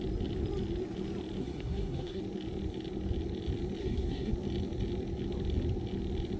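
Track bike spinning on a warm-up trainer, giving a steady whir with a constant low hum.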